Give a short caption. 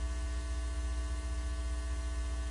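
Steady low electrical hum with faint, unchanging tones above it: mains hum on the audio feed, with no other sound.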